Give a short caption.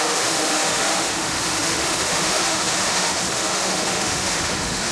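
Several two-stroke racing kart engines running at racing speed as a pack of karts goes by, their pitched engine notes overlapping.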